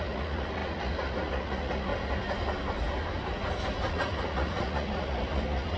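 Freight train of covered hopper cars rolling past at steady speed: a continuous heavy rumble of steel wheels on rail, with a few faint clicks a little past halfway.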